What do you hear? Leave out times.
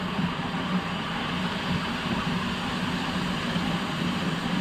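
Coal-fired miniature live-steam locomotive, a model of BR Standard 'Britannia' No. 70000, running steadily with its train, heard from the driving seat: a continuous mechanical rumble of the engine and wheels on the track.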